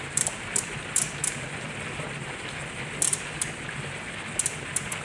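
354-plate HHO electrolysis generator running flat out at about 57 amps and 7 kW, giving a steady fizzing hiss with a low hum underneath and a scattering of short, sharp ticks.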